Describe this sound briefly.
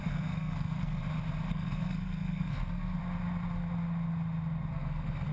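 Honda Gold Wing motorcycle engine running at road speed.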